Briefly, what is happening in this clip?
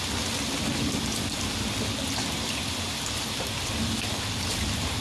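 Steady rain falling, with scattered sharp ticks of individual drops striking close by.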